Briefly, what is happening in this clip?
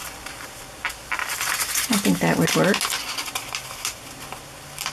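Sheets of painted vellum being handled and shuffled on a cutting mat: intermittent papery rustles and crinkles with light taps and clicks.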